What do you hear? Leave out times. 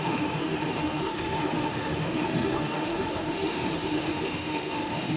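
Standing steam locomotive 34053 Sir Keith Park, a rebuilt Bulleid Battle of Britain class pacific, hissing loudly and steadily with escaping steam.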